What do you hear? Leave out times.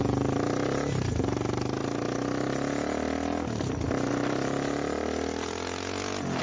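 Yamaha Serow 225's air-cooled single-cylinder four-stroke engine running through an aftermarket RSV slip-on silencer, fed by a Sudco PWK28 flat-slide carburettor. The exhaust note is loud and steady.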